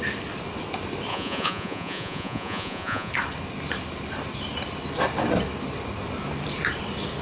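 A person chewing and swallowing a mouthful: scattered small mouth clicks and smacks, a few louder ones about two-thirds of the way through.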